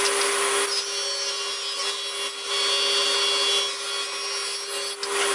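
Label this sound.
table saw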